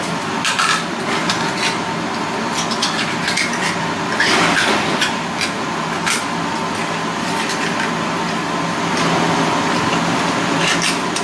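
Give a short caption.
A small knife clicking and scraping against a clam's hard shell as it is pried open and the meat cut free.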